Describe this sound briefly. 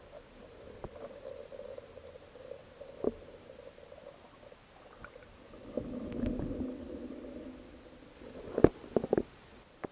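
Underwater sound heard through a camera housing on a speargun: a muffled rumble of churning, bubbly surge water over a faint steady hum.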